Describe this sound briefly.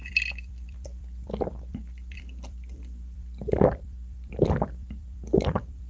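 A person drinking an iced drink through a straw.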